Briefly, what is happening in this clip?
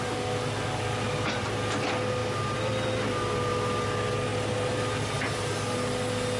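John Deere 200 excavator's diesel engine running steadily under load with a constant whine while the boom lifts and swings a bucket of dirt. A few light knocks are scattered through it.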